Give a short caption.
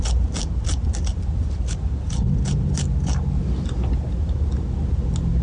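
A small bristle brush scratching quickly over a scalp to loosen dandruff flakes.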